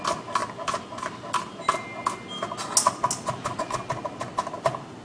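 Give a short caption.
Kitchen utensils clinking and tapping: an irregular run of sharp clicks, some with a short metallic ring.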